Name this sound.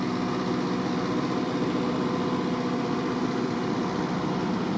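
diesel locomotive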